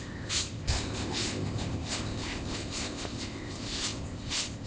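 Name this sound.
broom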